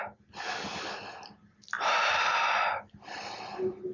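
A man taking slow, deep breaths, with louder breaths of about a second alternating with softer ones and short pauses between.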